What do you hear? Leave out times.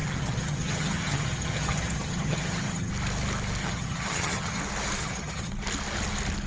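Dinghy outboard motor running steadily under way, with water rushing along the hull.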